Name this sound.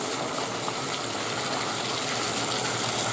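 vehicle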